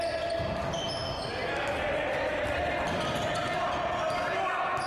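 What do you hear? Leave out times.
Basketball being dribbled on a hardwood court during play, with voices calling out in the gym throughout.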